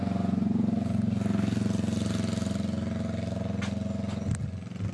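A motor vehicle's engine running steadily, a low even drone that holds its pitch, with a few dull thumps near the end.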